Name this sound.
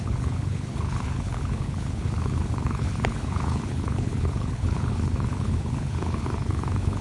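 cat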